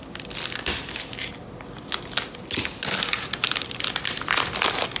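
Foil trading-card wrapper crinkling in gloved hands as the card is worked out of it: one sharp crackle about a second in, then a busy run of crinkles and clicks from about halfway.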